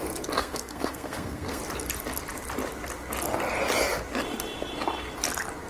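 Close-miked chewing and biting of food, with many short wet mouth clicks and smacks. There is a brief louder noisy stretch about three seconds in.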